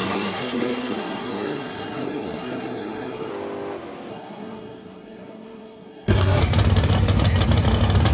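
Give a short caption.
Racing cars' engines at a drag strip.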